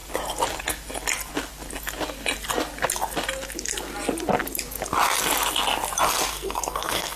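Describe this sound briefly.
Close-miked biting and chewing of sugar-crumb-coated fried bread twists: irregular crisp crunches, bunched more densely in stretches.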